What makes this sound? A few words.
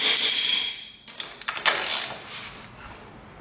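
hammer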